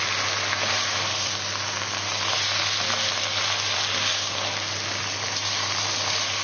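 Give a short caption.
Beef chunks and vegetables sizzling in a hot enamelled casserole pot while a spoon stirs them, the beef being browned and lightly sealed. A steady low hum runs underneath.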